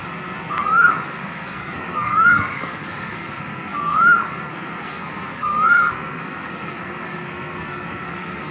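A bird calling a single short whistled note over and over, each note rising and then dropping sharply, four times about a second and a half apart, then stopping a little past halfway. A faint steady low background hum runs underneath.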